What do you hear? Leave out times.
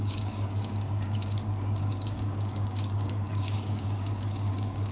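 Masala-coated fish pieces shallow-frying in hot oil in a pan: a steady sizzle with many small irregular crackles and pops, over a constant low hum.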